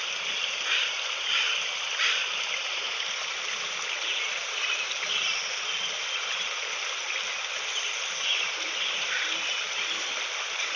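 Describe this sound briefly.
A flowing stream: a steady, even rush of running water.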